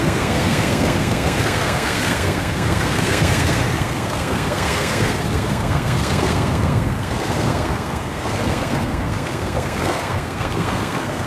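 Wind buffeting the microphone, a steady low rumble, with a higher hiss that swells and fades every second or two.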